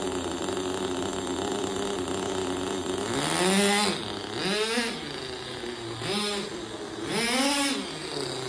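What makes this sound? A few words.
RC car engine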